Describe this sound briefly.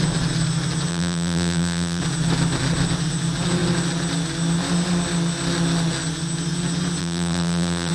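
A Hobbyking SK450 'Dead Cat' quadcopter's four Sunnysky 980kv brushless motors and propellers buzzing steadily in flight, heard from the onboard camera.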